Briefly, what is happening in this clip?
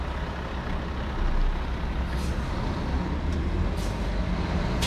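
Loaded logging trucks driving past close by, their diesel engines and tyres making a steady heavy noise. A few short sharp hisses of air brakes stand out.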